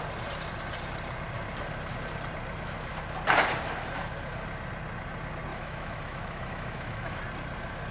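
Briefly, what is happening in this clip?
Backhoe loader's diesel engine running steadily.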